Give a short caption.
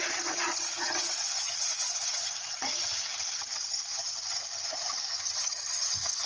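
Food sizzling in a frying pan with a steady hiss, while a utensil stirs it in a few scraping strokes.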